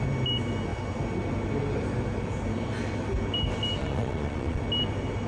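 Touchscreen of a Japanese railway ticket machine beeping as its on-screen buttons and keyboard keys are pressed: four short, high beeps, two of them close together about three and a half seconds in, over a steady background hum.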